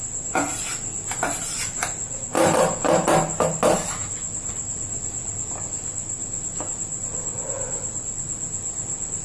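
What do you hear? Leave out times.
A steel spoon scrapes and clinks against a steel bowl as thick strained yogurt is scooped into a plastic container.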